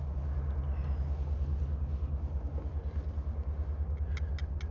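A steady low rumble with a pulsing hum, like an engine running. About five sharp clicks come close together near the end.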